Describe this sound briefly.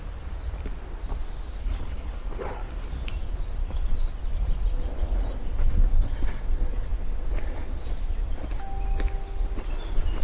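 Walking outdoors with a steady low rumble on the microphone, scattered footsteps and faint bird calls.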